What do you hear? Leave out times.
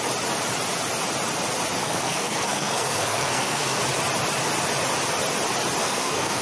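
Heavy typhoon rain pouring down in a steady, unbroken rush.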